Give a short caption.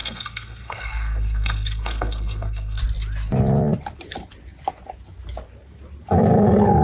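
Dogs in a yard.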